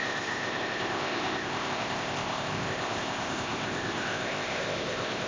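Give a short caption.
Diesel engine of a truck-mounted crane running under load as it works the hoist, its revs rising and falling.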